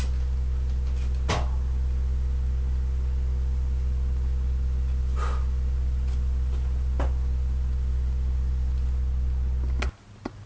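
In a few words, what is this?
electrical hum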